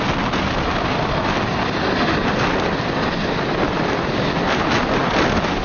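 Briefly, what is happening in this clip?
Electric multiple-unit passenger train running past close by on curved track, its steady rolling noise mixed with wind buffeting the microphone.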